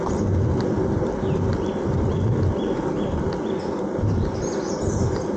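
Bicycle riding along a road: tyre rolling noise and a low rumble with a rhythmic pulse, with faint bird chirps about halfway through.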